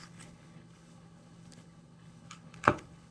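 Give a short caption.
Knife cutting meat off a bluefin tuna collar on a cutting board: small scrapes and clicks of the blade.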